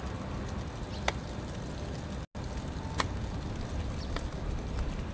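Steady low-pitched background noise with a few sharp clicks scattered through it; the sound cuts out for an instant about two and a half seconds in.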